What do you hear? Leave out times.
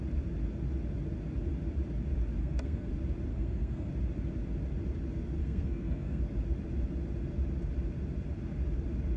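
Cabin noise of a Boeing 737-800 taxiing: a steady low rumble from its CFM56-7B engines at taxi power and the roll along the taxiway, heard inside the cabin by the wing.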